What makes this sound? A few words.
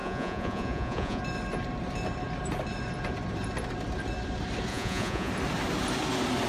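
locomotive bell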